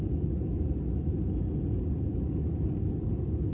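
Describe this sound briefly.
Airliner cabin noise in flight: a steady low rumble of jet engines and airflow, unchanging throughout.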